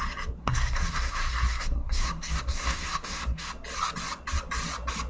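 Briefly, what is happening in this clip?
Bristle paintbrush scrubbing oil paint onto a canvas.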